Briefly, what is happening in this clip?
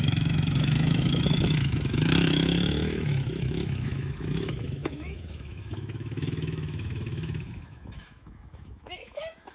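A Yamaha TT-R110 pit bike's small single-cylinder four-stroke engine running at low speed as it is ridden off.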